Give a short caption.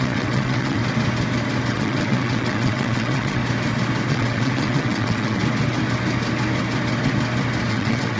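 Polaroid Polarvision player's motor and cooling fan running with a steady, unchanging hum and whir as the film plays.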